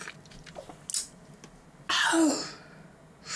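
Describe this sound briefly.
Close-up mouth sounds of someone eating soft dragon fruit.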